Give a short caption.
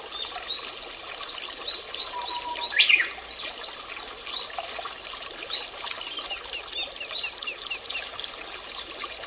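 Small birds chirping in quick runs of short calls and trills over a steady trickle of running water.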